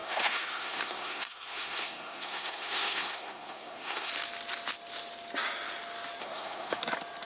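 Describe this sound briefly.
A hand digger scraping and chopping into dry grassy soil, with irregular rustling of dry grass and leaves and short knocks and clicks, over a faint steady tone.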